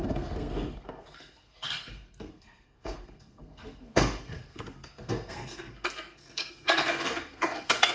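Kitchen handling clatter: a plastic blender jar is lifted off its base and set down on a stone countertop, and dishes are knocked about in a cupboard. It comes as a string of knocks and clinks, with one sharp knock about four seconds in and a denser rattle near the end.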